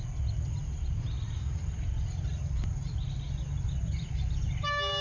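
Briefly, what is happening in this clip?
RHN diesel railcar running with a steady, deep engine rumble.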